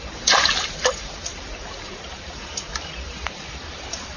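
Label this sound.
impact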